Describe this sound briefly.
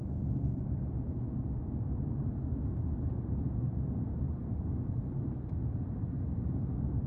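Supercharged 6.2-litre Hemi V8 of a Dodge Durango SRT Hellcat heard from inside the cabin.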